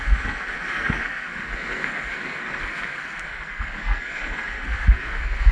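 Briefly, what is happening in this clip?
Sea waves washing and breaking against a rocky shore, with wind buffeting the microphone in gusts.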